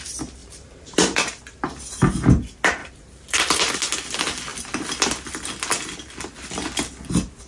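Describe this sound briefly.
Dyed gym chalk being crushed, with irregular bouts of crisp crunching and crumbling broken by short pauses.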